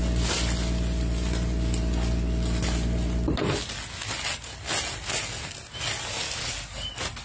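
A steady hum cuts off suddenly with a sharp crackle about three and a half seconds in. Then comes irregular crinkling and rustling of a clear plastic garment bag as a blouse is pulled out of it.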